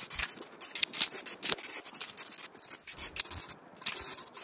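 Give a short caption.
Aerosol rattle can of U-Pol etch primer spraying in long hissing passes with short pauses between them, with a few sharp clicks.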